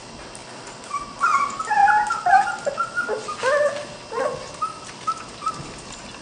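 Border Collie puppy whimpering: a run of short, high, wavering whines and squeals starting about half a second in, thinning to a few faint ones near the end.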